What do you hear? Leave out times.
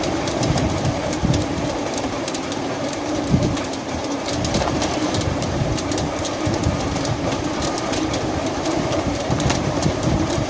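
Slatted dog treadmill running steadily under a pit bull's trot: a constant rolling hum with a rapid, continuous clatter of the slats.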